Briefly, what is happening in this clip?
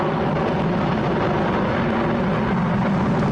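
Sukhoi Su-57 fighter's twin jet engines running on afterburner during an aerobatic display, a loud steady jet roar with tones that waver in pitch as the aircraft manoeuvres.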